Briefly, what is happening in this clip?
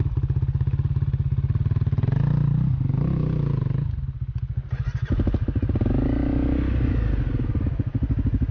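Dirt bike engine running at low, steady revs as the bike is ridden slowly over a rough, rocky trail, with occasional knocks and clatter.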